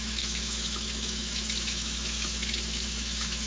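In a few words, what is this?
water tap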